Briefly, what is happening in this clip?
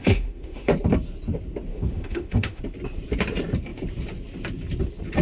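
Irregular wooden knocks and taps as a timber upstand is handled and pushed into place on a stone benchtop against the wall.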